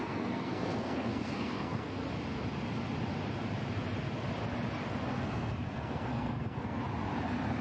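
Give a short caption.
Steady rumble of city street traffic, a continuous dense noise with no distinct events.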